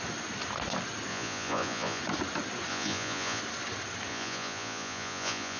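A few sharp, irregular knocks and taps, the loudest about half a second in, over a steady high insect drone.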